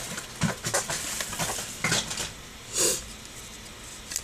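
Small hard plastic toy basket and its packaging handled in the hands: scattered clicks and taps, a brief rustle about three seconds in, and one sharp click near the end.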